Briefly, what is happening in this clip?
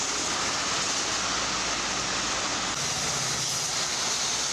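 Roadside traffic noise: a MAN tanker truck's diesel engine and tyres going past over steady road noise.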